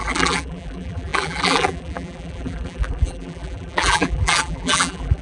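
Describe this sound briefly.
Steel bricklaying trowel scraping against freshly laid blue bricks and wet mortar, trimming off mortar.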